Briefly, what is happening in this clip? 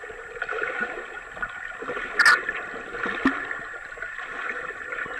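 Pool water heard underwater as a swimmer strokes past: a steady watery rush dotted with frequent sharp clicks and pops from the strokes and bubbles, over a faint high whine.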